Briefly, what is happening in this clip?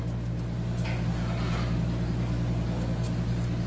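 A steady low machine hum.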